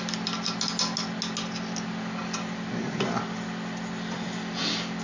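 A quick run of light metallic clicks as a thumb-pump oil can squirts oil onto a valve stem at a 5.7 Vortec cylinder head, followed by a brief hiss and a single click near the end.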